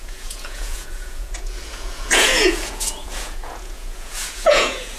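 A woman crying: two breathy sobs, each with a falling voice, the first about two and a half seconds in and a sharper, louder one near the end.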